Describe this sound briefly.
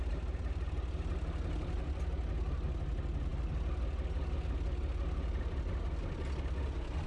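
Diesel engine of a UTB Universal 445 DT 4x4 tractor running while driving, heard from inside the cab.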